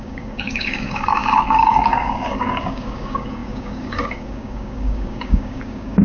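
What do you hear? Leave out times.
Sake poured from a glass bottle into a small drinking glass.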